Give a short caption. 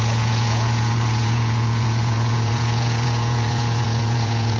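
Snowcat's diesel engine running at a steady, unchanging note as the groomer drives, with an even rushing noise from its tracks churning through deep snow.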